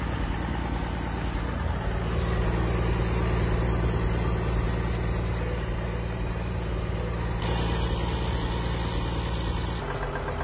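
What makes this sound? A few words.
diesel engine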